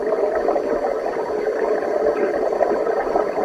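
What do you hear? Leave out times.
Stream water flowing, heard from underwater.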